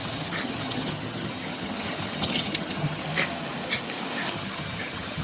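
Garden hose jet spraying upward, a steady hiss of water with a few short splashes as the spray breaks up, the sharpest about two seconds in.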